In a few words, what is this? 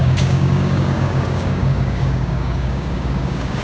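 vehicle engine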